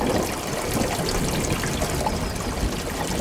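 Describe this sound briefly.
Steady trickling and splashing of water running down the small rocky stream and waterfall of a large vivarium.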